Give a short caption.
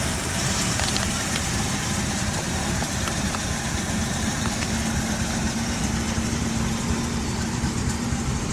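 1961 Chevrolet Impala's 283 V8 idling steadily.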